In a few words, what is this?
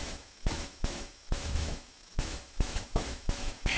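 stirring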